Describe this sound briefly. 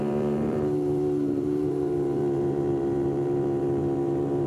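Honda Grom's 125 cc single-cylinder four-stroke engine at high revs on track.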